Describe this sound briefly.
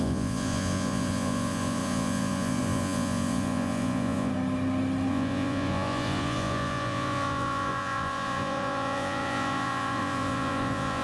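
John Deere 8800i forage harvester chopping rye, its engine and machinery running steadily together with the engines of tractors hauling trailers alongside.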